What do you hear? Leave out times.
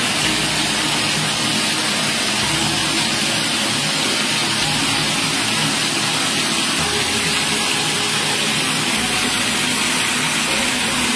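Bath mixer tap running water into a bathtub as it fills, a steady rush of water.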